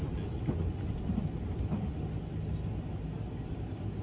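Running noise of a 283 series limited-express electric train heard inside the passenger car: a steady low rumble of the train travelling along the track.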